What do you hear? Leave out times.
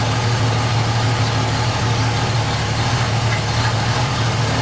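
Ford 200 cubic-inch straight-six idling steadily at about 770–800 rpm on throttle-body fuel injection, run at idle during a spray test for a vacuum leak.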